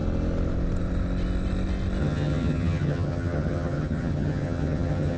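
Yamaha Serow 250's single-cylinder engine running steadily while the motorcycle is ridden along at speed. The engine note drops about two and a half seconds in, then holds steady again.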